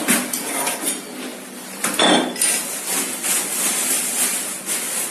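Light metallic clinks and one sharper knock about two seconds in, from stainless steel kitchen basket hardware being handled during fitting.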